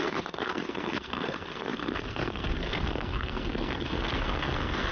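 Ice skate blades scraping on ice in quick, scratchy strokes as two skaters sprint off from a standing start. Wind rumbles on the microphone from about halfway through.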